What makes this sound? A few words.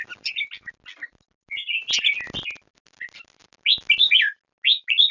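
bird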